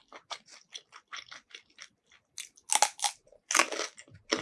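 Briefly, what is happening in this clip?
Chewing and biting of squid in a spicy salad: a dense run of crunchy, wet chewing clicks.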